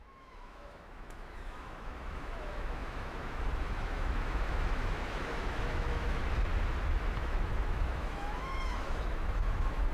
Vennford Reservoir windward shore - the trees sing and dance to storm eleanors tune
a small belt of mixed but mainly coniferous tall trees surround the beautifully small Vennford reservoir on Dartmoor. Storm Eleanor was doing her creative best and the trees were interpretive singers and dancers to her tune....truly magical.
Recorded on hand held Olympus LS5 with on-board mics
United Kingdom, 4 January